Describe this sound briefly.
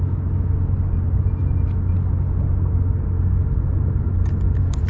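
Boat motor running steadily at low speed, a constant low hum.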